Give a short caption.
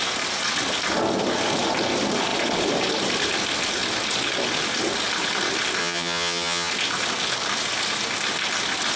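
Steady rain falling, a dense hiss of drops.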